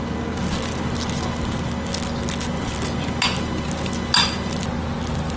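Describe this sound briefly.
Metal spoon scooping moist bulgur salad from a pan into a glass bowl, a soft wet crackle and squish of the grain.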